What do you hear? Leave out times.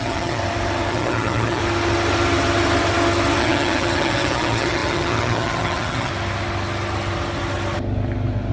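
Ferrari 599 GTB's 6.0-litre V12 idling steadily.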